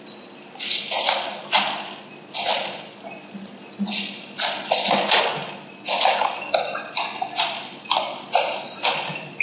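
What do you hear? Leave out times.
Computer mouse and keyboard clicks: short, sharp clicks at irregular intervals, sometimes two or three close together, over a faint steady hum.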